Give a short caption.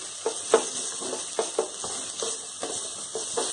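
Wooden spatula stirring and scraping chopped onions around a non-stick kadai in hot oil, with light sizzling.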